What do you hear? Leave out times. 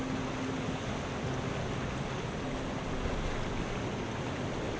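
Sea surf washing along a rocky shore, a steady rush with wind on the microphone.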